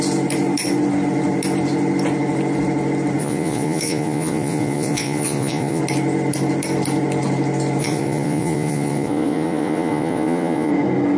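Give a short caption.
Metal fork clinking and scraping against a ceramic bowl while mashing cooked liver, in irregular clicks, over a steady mechanical hum.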